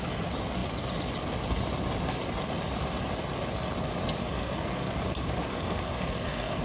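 Pot of half-cooked rice pilaf simmering on the stove with a steady low hiss of steam and bubbling, and a single light click about five seconds in as a piece of fried chicken is set on the rice.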